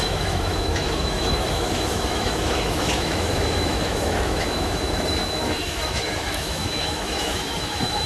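Chairlift terminal running, with chairs moving through the station: a steady low mechanical rumble with a faint steady high whine and a few light clicks.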